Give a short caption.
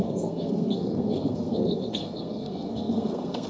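Wind gusting on the microphone, with small songbirds giving short high chirps and calls scattered throughout.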